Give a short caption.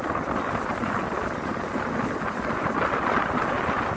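Steady rushing noise of a moving vehicle heard at an open window, with wind buffeting the microphone.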